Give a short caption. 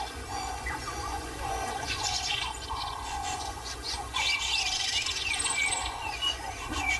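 Bush ambience.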